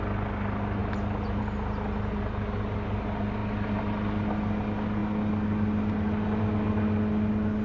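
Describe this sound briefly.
Leonardo AW139 twin-turbine helicopter climbing after take-off, its rotor beat and turbine whine running steadily.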